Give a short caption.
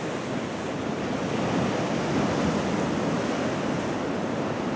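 Heavy surf from a typhoon swell breaking and washing in, mixed with wind buffeting the microphone.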